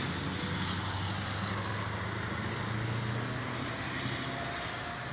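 Heavy military trucks in a convoy, their engines giving a steady low drone as they pass, easing off slightly near the end.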